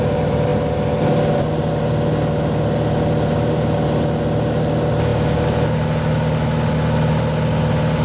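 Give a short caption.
Light aircraft's piston engine and propeller heard from inside the cabin in cruise: a steady drone with no change in power, its tone shifting slightly a few times.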